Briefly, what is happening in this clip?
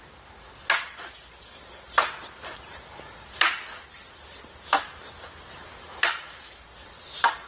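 Two long wooden staffs clacking together in a paired drill.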